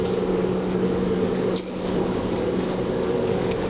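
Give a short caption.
A fan-type machine's steady low hum.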